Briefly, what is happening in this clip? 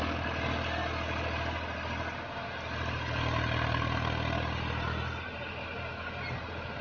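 Tractor diesel engines pulling hard: a Mahindra 365 DI 4WD mini tractor on tow ropes hauls a Massey Ferguson 7235 and its loaded trolley out of the soft ground where it is stuck.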